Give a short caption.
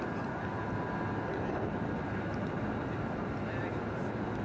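Roundnet (Spikeball) play on an open field: a few short, sharp slaps of hands on the ball and off the net. Distant voices are heard under a steady low hum.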